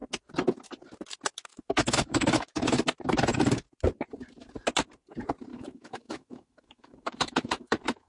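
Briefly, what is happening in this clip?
Irregular clicks, knocks and scrapes of metal and plastic parts handled inside a BMW E46 door shell as the door lock actuator is fitted at the latch.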